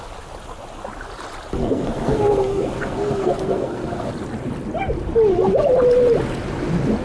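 Underwater water sound: a muffled low rumble with bubbling and gurgling that starts suddenly about one and a half seconds in, with wavering, sliding tones over it.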